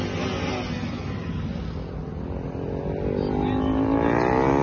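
Motorcycle engine running, then revving up with a steady rise in pitch and loudness over the last second and a half.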